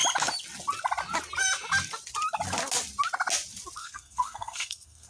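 A flock of Rhode Island Red chickens clucking, many short calls overlapping at irregular intervals.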